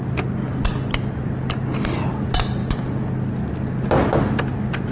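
A metal spoon clinking against a glass bowl as sauce is scooped out: several sharp clinks, loosely spaced, the loudest about two and a half and four seconds in.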